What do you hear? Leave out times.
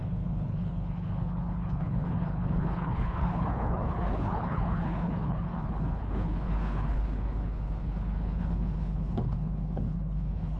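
Pickup truck's engine idling steadily.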